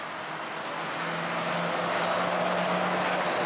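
A car driving past on the street, its tyre and engine noise growing steadily louder, with a steady low engine hum in the middle.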